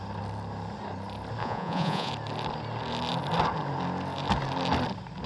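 Jet ski engine running at speed, its pitch shifting up and down. It sits under the rush of water spray and wind on the microphone, with a few sharp slaps near the end as the hull hits the waves.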